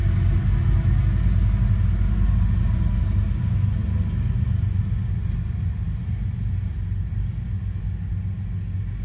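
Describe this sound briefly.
BNSF coal train's diesel locomotives rumbling as they approach and pass.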